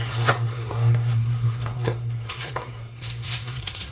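A paper shipping mailer being torn open and handled: scattered rips and crinkles, more of them near the end, over a steady low hum.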